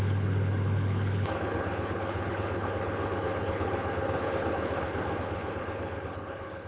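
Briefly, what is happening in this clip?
Fishing boat's engine running with a steady low drone, with the hiss and splash of water on deck and in the wake.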